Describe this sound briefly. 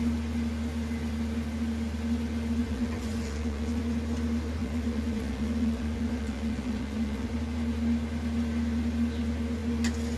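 A steady low mechanical hum.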